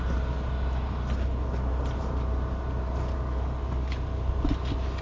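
An engine running steadily with a constant low drone, with a few light knocks near the end.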